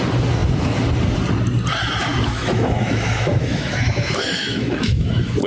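Rustling, rumbling noise with a low hum, as of clothing rubbing on a body-worn microphone while a man walks and sits down on a stool; it cuts off sharply just before he speaks.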